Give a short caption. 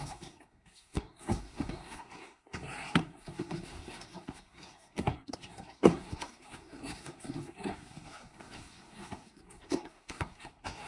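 Small cardboard phone boxes being lifted out of a shipping carton and set down on a wooden tabletop: irregular knocks and thunks, with cardboard rustling between them.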